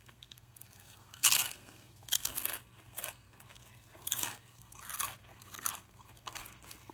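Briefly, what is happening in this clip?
Close-up crunching and chewing of Quest protein chips, in three bouts of sharp crunches.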